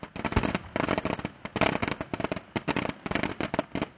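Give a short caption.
Aerial firework shells bursting in rapid, near-continuous succession, a dense barrage of bangs and pops.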